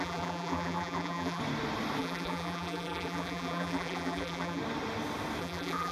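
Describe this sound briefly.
Steady mechanical drone of a giant mechanical elephant's engine and hydraulic machinery running, with a few unchanging hum tones on top.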